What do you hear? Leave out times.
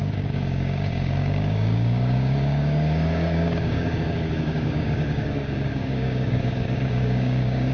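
Sport motorcycle engine, loud through a GoPro's built-in microphone.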